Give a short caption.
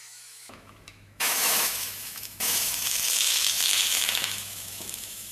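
Hand hacksaw sawing a threaded steel rod held in a vise in quick, even strokes.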